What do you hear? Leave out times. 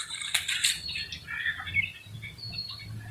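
Wild songbirds chirping and singing, a busy mix of short whistles, chirps and trills.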